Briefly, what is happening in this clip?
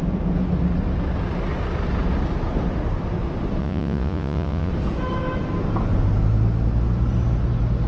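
City traffic noise heard while driving along a busy avenue.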